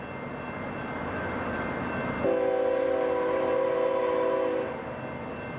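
Approaching BNSF freight train led by a GE ES44AC diesel locomotive, its rumble growing louder. About two and a half seconds in, the locomotive's air horn sounds one long multi-note chord for over two seconds, then cuts off.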